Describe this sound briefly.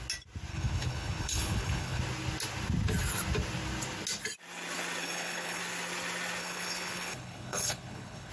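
Ingredients dropped and tapped into a plastic blender jar, a series of sharp knocks and clatters.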